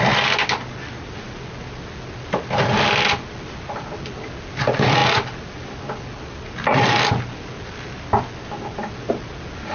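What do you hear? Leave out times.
A freshly sharpened kitchen knife slicing through a bunch of celery stalks onto a wooden cutting board.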